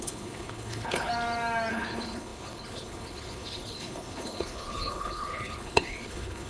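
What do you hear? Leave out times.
Birds chirping throughout.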